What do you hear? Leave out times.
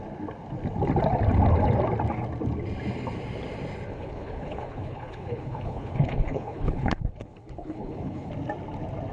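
A scuba diver breathing underwater through a regulator.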